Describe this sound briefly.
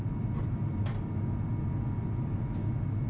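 Steady cabin noise of an Airbus A350-900 in flight during descent: a loud, low rumble of airflow and the Rolls-Royce Trent XWB engines, with steady whining tones.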